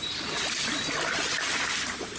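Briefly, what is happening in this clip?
Kayak paddle dipping and pulling through calm canal water, splashing and dripping in repeated strokes close to the microphone.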